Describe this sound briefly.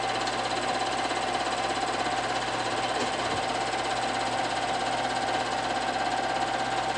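Film projector running steadily: an unbroken mechanical whirr with a constant hum, the sound of old silent home-movie film being run through the projector.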